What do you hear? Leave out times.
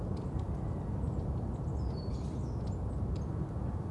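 Outdoor nature ambience.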